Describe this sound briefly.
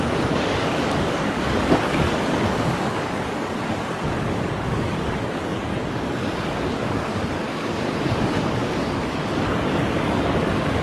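Small ocean waves washing and breaking over a lava-rock shoreline, the surf swelling and ebbing in slow surges.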